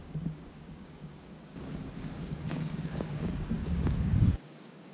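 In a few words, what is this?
wind noise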